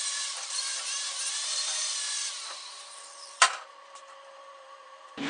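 Angle grinder with a wire wheel brushing steel, scouring the slag off stick-welded tacks where a round steel column meets its base plate. The steady scouring runs for about three seconds, then dies away over about a second as the wheel comes off the work. A single sharp knock follows about three seconds in.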